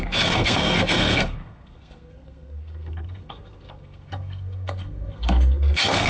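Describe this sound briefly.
Worx WU175 20 V cordless drill driver driving screws into wood, run in short bursts with pauses between them.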